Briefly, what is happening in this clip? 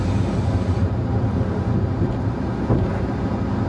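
ČD class 854 diesel railcar heard from its driver's cab: the diesel engine running steadily while the wheels click over points and rail joints.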